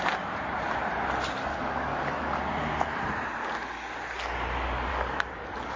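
Road traffic noise: a steady wash of passing-vehicle sound with a low rumble that eases off near the end, with a few faint clicks.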